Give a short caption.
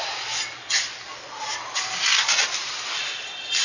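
Irregular metallic clinks, taps and knocks of sheet-metal parts and tools being handled and worked, a few with a short ring.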